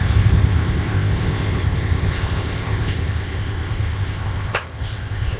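Diesel engine of a coach bus passing close by, a steady low hum, over the hiss of heavy rain and tyres on the wet road. A brief click about four and a half seconds in.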